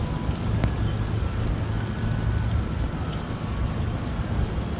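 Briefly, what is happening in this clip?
Steady low wind rumble on the microphone, with short, high bird chirps now and then.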